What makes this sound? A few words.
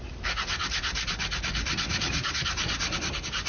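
colored pencil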